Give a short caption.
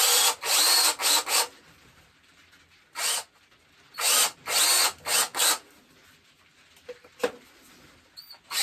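Cordless drill boring the spout hole into the solid tip of a powder horn. It runs in short trigger bursts, several quick pulses at a time, with pauses between the groups while the hole is checked.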